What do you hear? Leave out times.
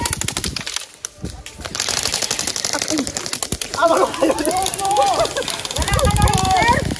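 Airsoft rifles firing rapid full-automatic bursts.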